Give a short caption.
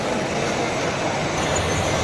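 Steady mixed noise of a busy exhibition hall where radio-controlled model trucks and hydraulic model excavators are running.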